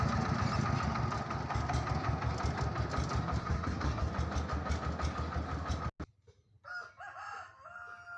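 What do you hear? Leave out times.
The engine of a mobile rice-hulling vehicle runs steadily with a rapid, even beat.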